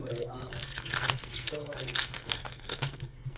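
Foil wrapper of a 2015-16 Upper Deck Champs hockey card pack crinkling as the pack is opened and the cards are handled and flipped through. Soft speech and a steady low hum run beneath it.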